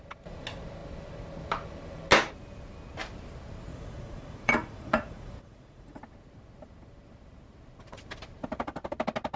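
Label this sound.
drill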